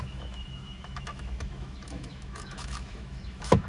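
Scattered light clicks and taps of a hand tool tightening the bolts on either side of a steering wheel, with one sharper knock near the end, over a steady low hum.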